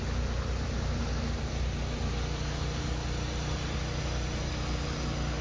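Motorboat engine running steadily under way as a low hum, with the rushing noise of the churning wake behind the boat.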